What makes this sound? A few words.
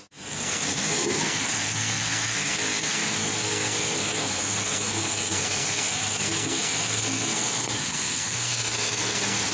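frying pan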